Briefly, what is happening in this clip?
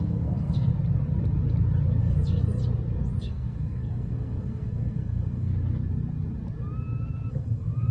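A steady low rumble throughout.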